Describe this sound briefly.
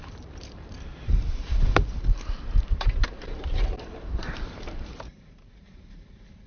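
A bunch of metal keys jangling on a lanyard while wind buffets the microphone, with a few sharp clacks along the way.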